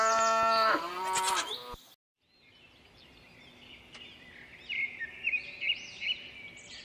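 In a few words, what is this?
sheep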